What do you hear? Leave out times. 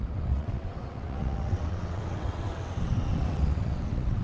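Traffic from a slow column of cars, vans and police cars driving along the road below: a steady low rumble.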